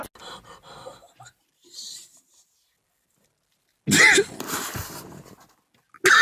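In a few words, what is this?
laughter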